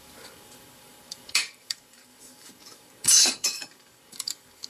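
Metal clicks and clinks of a hand-held lever hole punch being handled and set on a brass piece, with one louder, sharp metallic clack about three seconds in and a few lighter clicks after it.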